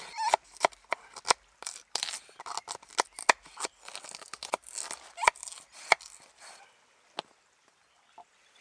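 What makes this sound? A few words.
knife chopping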